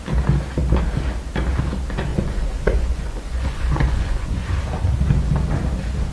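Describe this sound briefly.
Spatula stirring thick cake batter in a plastic bowl: irregular soft clicks, knocks and scrapes against the bowl, over a low steady hum.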